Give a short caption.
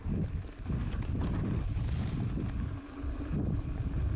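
Wind buffeting the microphone as a mountain bike rolls over a dirt trail, the tyres crunching on the dirt, with scattered knocks and rattles from bumps in the track.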